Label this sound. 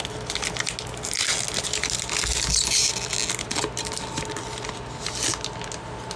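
foil wrapper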